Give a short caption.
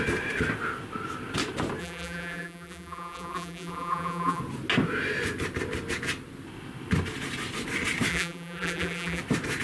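Paintbrush scrubbing and dabbing acrylic paint onto gesso-primed paper: a quick, irregular run of soft scratchy strokes.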